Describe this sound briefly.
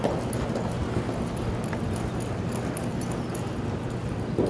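Quarter horse's hooves thudding on soft arena dirt as it lopes.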